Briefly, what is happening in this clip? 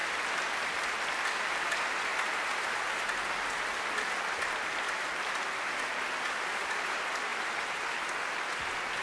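Concert hall audience applauding.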